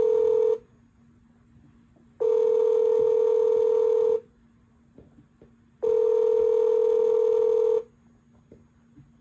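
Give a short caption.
Telephone ringback tone of an outgoing call, heard through a phone's speaker.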